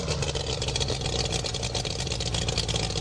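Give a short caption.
1995 Mercury 60 hp two-stroke outboard, a three-cylinder engine, running with its cowling off.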